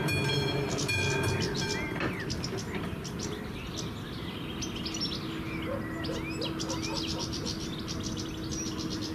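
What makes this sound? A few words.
level crossing bell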